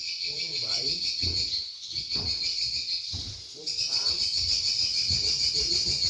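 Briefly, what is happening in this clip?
Swiftlet calls: a dense, high, rapidly pulsing chirring that runs on with a few brief dips, with shorter twittering chirps over it.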